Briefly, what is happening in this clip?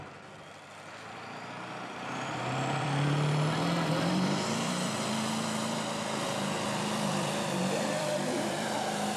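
Diesel pickup truck engine at full throttle pulling a weight-transfer sled.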